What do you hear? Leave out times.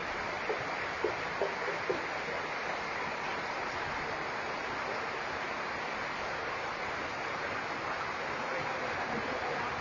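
Torrential rain pouring down while brown floodwater rushes along the street, a steady, even rushing noise.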